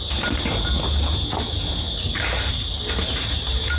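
A few light knocks and scrapes as a wooden stick and a coconut shell are handled against breadfruit roasting in a wheel-rim fire, over a steady high drone of insects.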